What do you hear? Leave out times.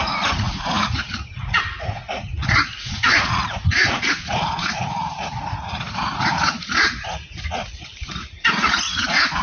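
Monkeys screeching and chattering during a fight.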